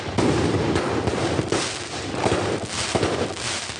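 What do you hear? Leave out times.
60-shot consumer firework cake firing a rapid, unbroken volley: shot after shot launching from its tubes and bursting overhead with sharp bangs.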